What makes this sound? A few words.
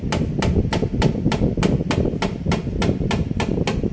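tapping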